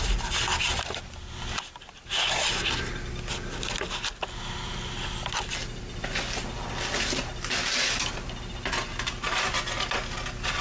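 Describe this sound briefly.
Scattered handling noises: irregular clicks, scrapes and rustles as the camera and a metal cup on a small stove are moved about on a workbench.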